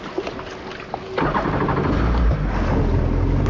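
Kawasaki SX-R 1500 stand-up jet ski's four-cylinder engine starting suddenly about one and a half seconds in, then running steadily. A short tone sounds near the end.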